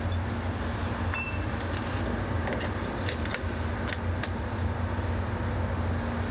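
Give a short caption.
Steady low engine rumble, with a few metallic clinks and clicks as a fuel-delivery hose's cam-lever coupling is fitted onto a tanker's outlet.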